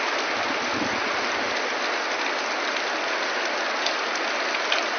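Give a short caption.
Heavy rain falling steadily: an even hiss with scattered ticks of drops hitting, easing slightly over time.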